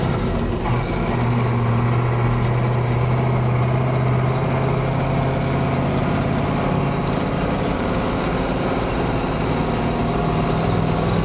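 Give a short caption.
Truck engine running under way, heard from inside the cab along with road noise.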